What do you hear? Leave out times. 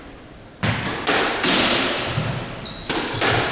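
Squash ball being bounced on a wooden court floor before a serve.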